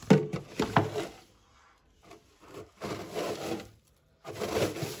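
A makeshift scoop cut from a plastic jug scraping and shovelling dry wood-chip bedding in a snake tank. It comes in three bouts, with two sharp scrapes in the first second.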